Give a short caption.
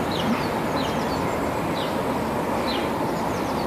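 Small birds chirping repeatedly in short, quick downward calls over a steady background hiss.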